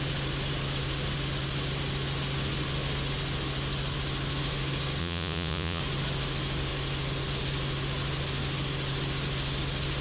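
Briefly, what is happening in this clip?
Helicopter in flight: a steady, unbroken engine and rotor drone with a strong low hum, holding constant throughout.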